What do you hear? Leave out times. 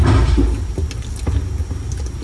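Baby Indian star tortoises biting and tearing lettuce leaves: faint, irregular small crisp clicks and crunches over a low steady rumble.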